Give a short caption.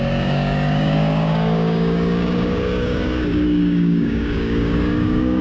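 Aprilia Tuono V4 motorcycle's V4 engine, heard from the rider's seat, pulling hard and easing off again and again, its pitch rising and falling over and over. A steady rush of wind noise lies under it.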